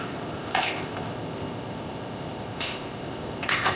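Spoons clinking against small ceramic soup bowls: a clink at the start, another just under a second in, and a short cluster of clinks near the end.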